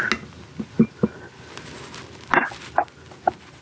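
Bar-top cork stopper being twisted and worked loose in the neck of a glass gin bottle: a few small clicks and knocks, with one sharp click about two and a half seconds in.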